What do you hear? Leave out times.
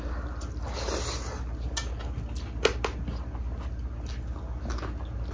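Close-up eating sounds: fingers mixing rice and dal on metal plates, with chewing and scattered small clicks and wet smacks.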